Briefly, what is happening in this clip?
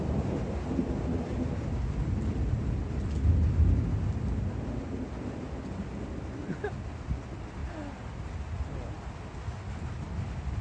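Thunder breaking suddenly and loud.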